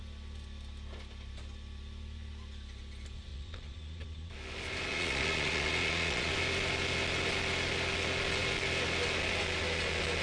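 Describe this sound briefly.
Can-Am Maverick X3 side-by-side running at low speed.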